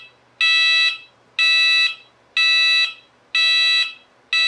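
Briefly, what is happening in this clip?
Gent fire alarm sounder in a ceiling-mounted S-Quad detector head, activated in a device test.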